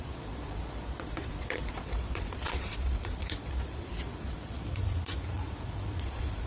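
Small plastic clicks and taps as a battery pack is fitted into the grip compartment of a Canon PowerShot SX60 HS. Then, about four and a half seconds in, the battery door snaps shut with one sharp click, the loudest sound here.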